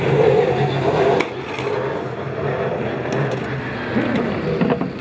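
Peugeot 908 HDi FAP's diesel V12 running at low pit-lane speed, a steady hum that stops short at a sharp knock about one and a half seconds in. After it come quieter pit-stop knocks and clatter from the crew working on the car.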